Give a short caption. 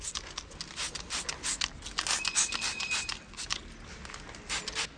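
Trigger spray bottle squirting foaming bike wash onto a bicycle frame.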